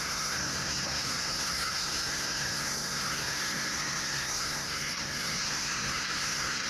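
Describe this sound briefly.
Plastic and metal parts of an electric fuel pump assembly being handled and fitted back into a car's fuel tank: a run of sharp clicks and knocks.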